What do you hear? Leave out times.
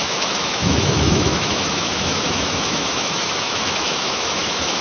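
Steady rain falling on wet paving stones and puddles.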